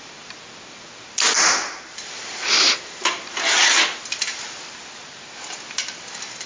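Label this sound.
compound bow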